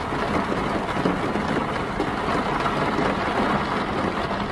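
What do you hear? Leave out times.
Emergency vehicle siren sounding through steady city street noise of traffic and rain.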